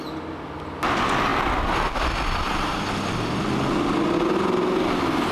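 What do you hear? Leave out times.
Car engines accelerating past in street traffic.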